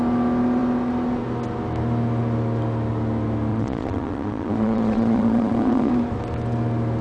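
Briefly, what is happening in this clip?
BMW E90 328i's 3.0-litre inline-six, with gutted primary catalytic converters and an Ikon exhaust, heard from inside the cabin: idling with a light regular ticking.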